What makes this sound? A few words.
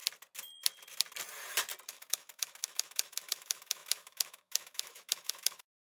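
typewriter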